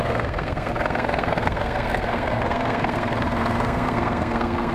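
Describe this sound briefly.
Helicopter running steadily overhead, a loud even drone of rotor and turbine with several steady tones.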